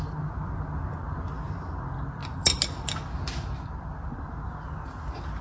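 Wooden utensil scraping thick sourdough starter out of a glass bowl into a glass jar: faint scraping with a few light clicks against the glass, several close together about two and a half seconds in, over a low steady hum.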